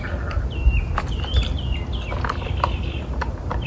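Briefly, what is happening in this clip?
Small birds chirping in runs of quick, repeated high notes over a steady low background rumble.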